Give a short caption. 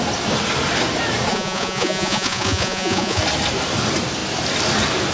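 Form-fill-seal pouch packing machine running, a steady loud mechanical noise.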